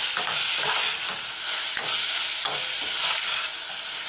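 Mushrooms, saltfish chunks and onions sizzling in oil in a saucepan on medium-low heat while a metal spoon stirs them, with a few sharp clicks of the spoon against the pan.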